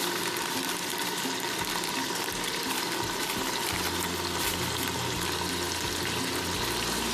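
Onion, tomato and garlic-ginger masala frying in oil in an Instant Pot, a steady sizzle with small crackles.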